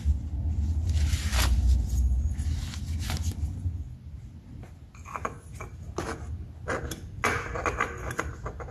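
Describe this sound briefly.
Hand work on a scooter engine's top end: cloth rubbing and scattered metallic clicks and clinks as the cylinder head is handled and set onto the cylinder studs.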